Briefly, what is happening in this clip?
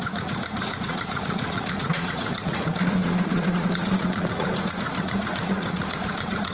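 Diesel Petter-type engine driving a construction material hoist, running steadily with a rapid knocking beat.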